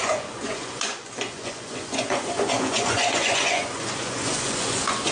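Metal spatula scraping and stirring onion-tomato masala in a metal kadai: a run of uneven rasping strokes against the pan's bottom, working loose masala that has begun to catch and stick.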